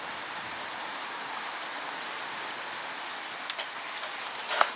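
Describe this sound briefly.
Steady rain falling after a thunderstorm.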